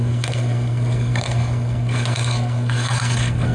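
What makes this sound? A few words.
slalom gates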